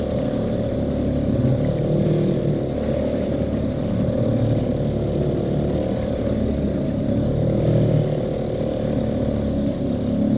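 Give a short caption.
Outboard motor running steadily with the boat under way.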